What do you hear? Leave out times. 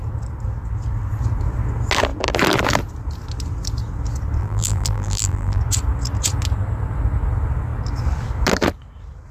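Handheld pencil sharpener shaving a wooden eyeliner pencil: a run of short crackling clicks, with a few louder scraping rustles.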